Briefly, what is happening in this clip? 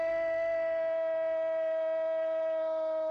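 A radio football commentator's drawn-out goal cry, 'Gooool', held on one high steady pitch.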